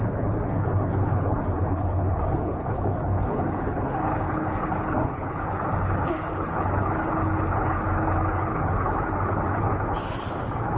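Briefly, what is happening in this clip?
Loaded dump truck's diesel engine running with a low rumble that fades as it moves off.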